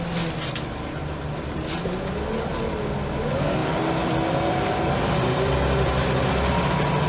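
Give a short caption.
Scania L94UB bus's diesel engine heard from inside the saloon, working hard as the bus accelerates, its pitch climbing and falling back several times as the ZF automatic gearbox changes up.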